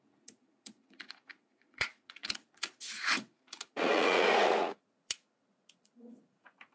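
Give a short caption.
Small magnetic balls clicking and snapping together in irregular sharp clicks as strips of balls are laid down and joined.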